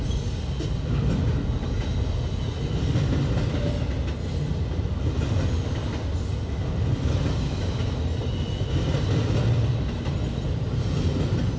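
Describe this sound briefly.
Freight train rolling past: a steady, loud low rumble of wheels on rail, with thin, high wheel squeals and occasional clacks of wheels over rail joints.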